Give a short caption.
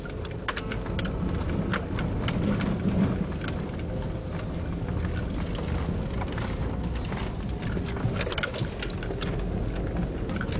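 A car driving along a dirt and gravel track, heard from inside the cabin: a steady low rumble of engine and tyres with frequent sharp clicks and patter of gravel under and against the car.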